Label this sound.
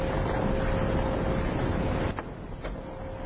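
ambient noise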